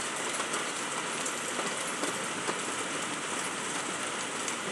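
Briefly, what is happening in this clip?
Steady rain falling on a grassy yard, an even hiss dotted with many sharp ticks of single drops landing close by.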